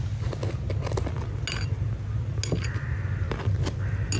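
Light clicks and taps of a metal spoon and dishes being handled on a table, with a soft scraping near the end as the spoon works butter onto a flatbread. A steady low rumble runs underneath.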